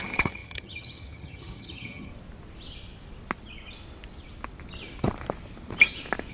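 Insects keep up a steady high-pitched drone while a bird sings short notes repeated about once a second. Footsteps on the dirt trail add scattered soft knocks, most of them in the second half.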